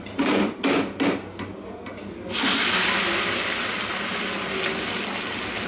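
Three short knocks, then about two and a half seconds in, beaten egg poured into hot oil in a frying pan starts sizzling loudly and keeps up a steady sizzle.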